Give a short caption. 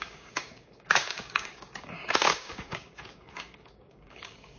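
Stiff clear plastic blister packaging of a 1/64 diecast car crackling and snapping as it is bent and pried open by hand. It comes as a run of sharp clicks.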